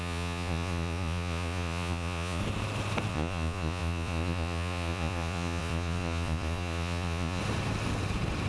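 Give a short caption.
Small harbour ferry's engine running steadily under way, a constant low hum.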